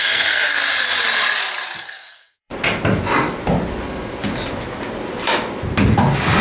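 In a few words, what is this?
circular saw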